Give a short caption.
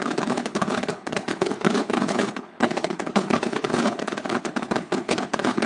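Aerial firework shells bursting in a dense, near-continuous barrage of overlapping bangs and reports, broken by only a few brief lulls.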